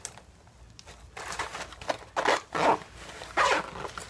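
A zipper being pulled in a few short rasps, with rustling as things are handled.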